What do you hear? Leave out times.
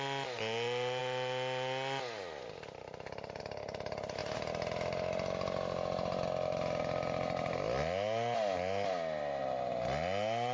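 A STIHL petrol chainsaw cutting into a tree trunk at high revs.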